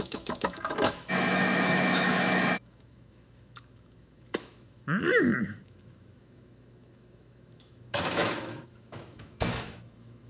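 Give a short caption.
Kitchen clinks and knocks.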